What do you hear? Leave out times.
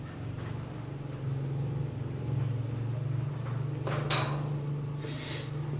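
Slow footsteps on a steel outdoor staircase.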